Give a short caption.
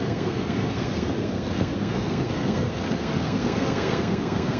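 Steady rush of a large waterfall and the whitewater river feeding it, heard close up, with wind buffeting the microphone.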